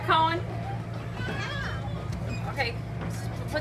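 Young children's voices: a brief high-pitched falling call at the start, then faint scattered chatter over a steady low hum.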